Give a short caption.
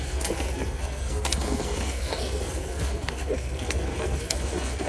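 Shallow creek water running and splashing, with a hooked coho salmon thrashing at the surface and a few brief splashes. Wind rumbles steadily on the phone's microphone underneath.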